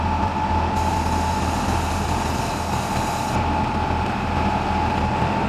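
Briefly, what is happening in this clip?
Self-loading concrete mixer truck's diesel engine running steadily.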